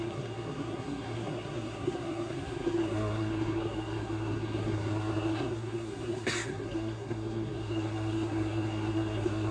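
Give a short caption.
JCB 3DX backhoe loader's diesel engine running steadily under working load while the backhoe digs.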